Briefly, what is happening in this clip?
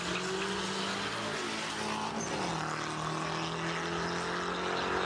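Two drag-racing cars, a Mercedes CLS AMG and a small red hatchback, accelerating hard down a quarter-mile strip.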